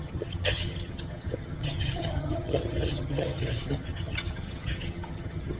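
A person slurping vermicelli noodles from a bowl of soup, with two loud slurps in the first two seconds, and light clinks of a fork and spoon against the ceramic bowl.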